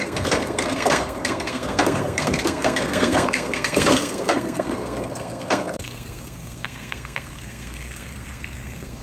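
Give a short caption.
Orange plastic Dragon Ball marbles clattering and rattling as they roll down a perforated board, with water splashing as they run through a shallow layer of water.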